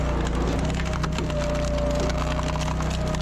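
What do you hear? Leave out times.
Timberwolf Alpha 6 hydraulic log splitter at work: its gas engine and hydraulic pump running steadily, the pitch sagging briefly now and then under load, while logs crack and splinter as the four-way wedge splits them.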